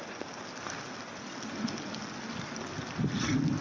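Wind on a handheld phone's microphone outdoors: a steady rushing noise, with a brief louder low rumble about three seconds in.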